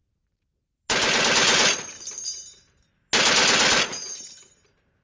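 Browning M2HB .50 BMG heavy machine gun firing two short full-auto bursts, each under a second long, about a second and a half apart. Echo trails off after each burst.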